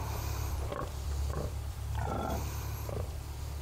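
A sow giving soft, short grunts at intervals to call her newborn piglets as they nurse, the loudest about a second in. A faint low rumble runs underneath.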